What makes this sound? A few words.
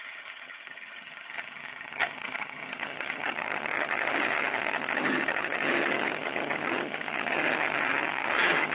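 tractor engine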